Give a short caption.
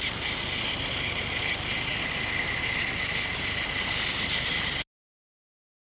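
Battery-powered toy Thomas engine running around a plastic track, its small motor whirring steadily, with a few light clicks and outdoor background noise.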